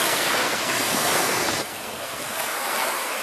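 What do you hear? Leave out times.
Sea surf: a steady rush of waves washing and breaking.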